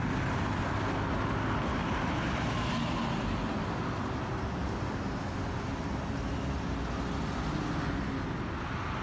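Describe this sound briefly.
Road traffic.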